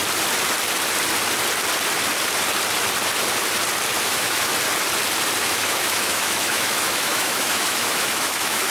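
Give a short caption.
Steady rush of running water in concrete trout-farm ponds fed with river water.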